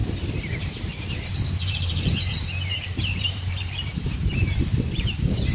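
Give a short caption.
Outdoor ambience: many small birds chirping in quick short calls, over a steady high insect buzz, with wind rumbling on the microphone.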